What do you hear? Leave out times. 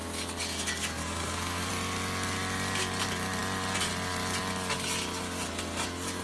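Ogawa backpack brush cutter's small two-stroke engine running hard as it cuts through thick grass and brush, its pitch rising and sagging with the load. Many sharp ticks and clinks come from the spinning blade striking stems.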